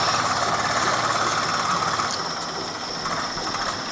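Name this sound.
engine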